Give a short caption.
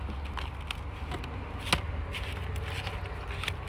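Steady low vehicle rumble underneath the handling of paper and plastic food packaging: scattered clicks and taps.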